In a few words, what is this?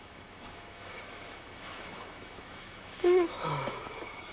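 telephone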